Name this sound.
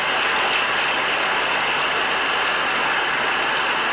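applause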